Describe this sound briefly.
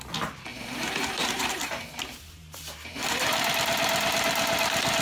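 Juki TL2010Q straight-stitch sewing machine stitching through cork fabric in short runs.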